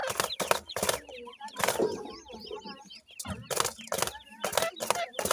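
Francolins pecking and scratching in dry, crumbly clay: rapid sharp clicks and rustles. Around the middle comes a burst of high, quick chirping calls from the young birds.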